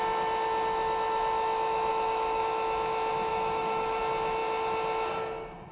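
Electro-hydraulic ballast valve actuator's pump motor (Damcos local power unit) running with a steady hum, then dying away and stopping about five seconds in, the sign that hydraulic pressure has built up with the valve driven open.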